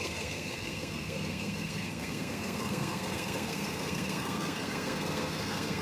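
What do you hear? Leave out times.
Chevrolet 350 small-block V8, bored .060 over with an RV towing cam and a Quadrajet carburetor, idling steadily through headers while it warms up after a cold start. The owner puts its poor running down to a gummed-up carburetor and fuel that is probably half water from bad ethanol gas.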